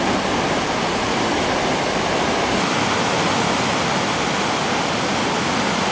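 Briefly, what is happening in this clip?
Floodwater of the swollen Bow River rushing and pouring, a steady, unbroken noise of fast water.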